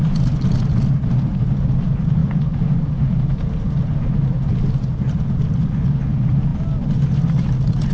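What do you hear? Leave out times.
Steady low rumble of a vehicle rolling down a paved road, heard from a camera mounted on it, with a few faint rattles.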